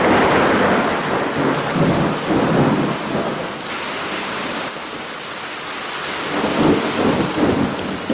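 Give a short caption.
Heavy rain pouring steadily in a thunderstorm, broken by several claps and rolls of thunder.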